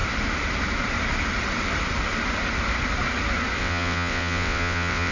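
Steady rush of airflow and aircraft engine noise through the open jump door of a military transport plane in flight, a deep rumble under a constant hiss.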